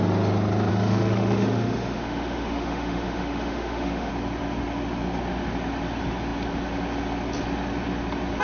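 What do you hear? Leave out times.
Fire engine responding: its diesel engine runs steadily.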